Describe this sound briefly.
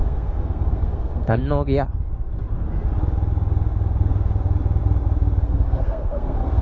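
Motorcycle riding along at a steady pace, its engine and the wind making a continuous low rumble.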